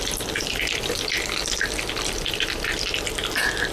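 Batter-coated pointed gourds deep-frying in hot oil: faint, irregular crackling and popping from the bubbling oil.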